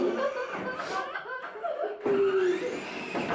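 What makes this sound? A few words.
laughter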